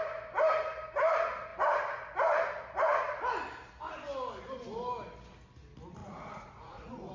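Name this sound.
dog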